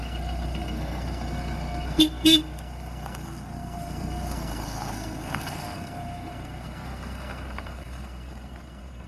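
A Ford pickup truck's engine running as it pulls away, with two short toots of the horn about two and a half seconds in; the engine sound fades a little near the end as the truck moves off.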